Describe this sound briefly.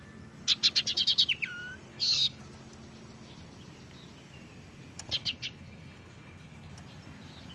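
Common iora (sirtu, cipoh) singing about six bursts of rapid high trills, each ending in a short lower note, with a few clear whistled notes mixed in, over a faint low hum.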